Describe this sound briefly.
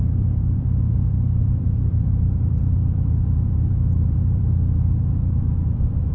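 Car driving along a road, heard from inside: a steady low engine and road rumble whose pitch shifts a few times.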